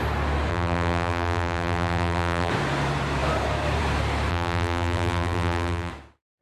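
Ferrari 812 Superfast's V12 engine running steadily at low revs as the car rolls slowly by. The sound fades out about six seconds in.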